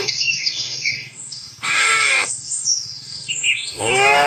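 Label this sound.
cattle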